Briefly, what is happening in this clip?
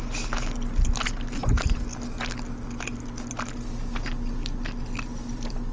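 Crunchy bites and chewing of a Korean corn dog, many small crisp crackles spread through.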